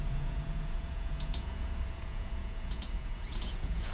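Three pairs of sharp clicks from a computer's controls, about a second and a half apart, over a low steady hum.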